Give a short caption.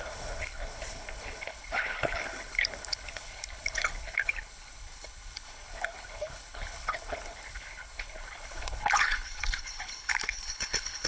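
Muffled underwater water noise around a submerged camera: gurgling and sloshing with many small knocks and a faint steady tone.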